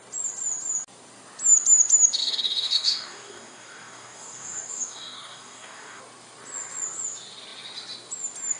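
Eurasian blue tit singing: about five phrases, each of two or three high, thin falling notes followed by a lower, fast trill.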